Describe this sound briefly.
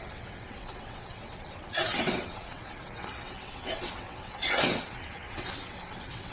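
A metal ladle stirring thick spinach gravy with paneer cubes in a stainless-steel pot.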